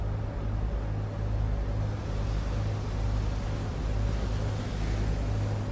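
Boat engine running steadily under way, a low, even drone heard inside the passenger cabin, with a steady rushing hiss over it.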